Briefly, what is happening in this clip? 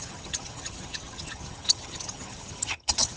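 Someone eating cooked duck by hand: faint, irregular little clicks and smacks of chewing and biting meat off the bone.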